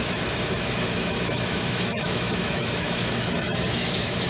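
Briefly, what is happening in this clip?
Shoe-repair finishing machine running steadily, with a sole being sanded against it.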